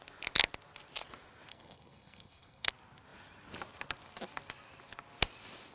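Scattered light taps and clicks from a beach fishing rod being handled at a taped joint, with one sharp tap about five and a half seconds in, the loudest.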